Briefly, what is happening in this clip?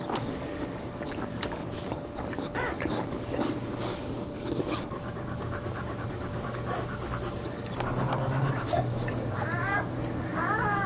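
Boxer bitch panting heavily during whelping, with wet licking sounds as she cleans her newborn puppy.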